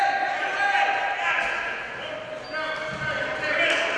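Coaches and spectators shouting in a large gym, the voices high and echoing, with a few dull thumps from the wrestling mat.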